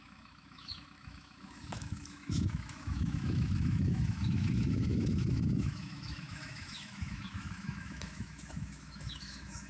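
Wind rumbling on a phone's microphone outdoors. A low rumble swells about two seconds in, is strongest until about five and a half seconds in, then eases to a lighter rumble, with a few faint clicks.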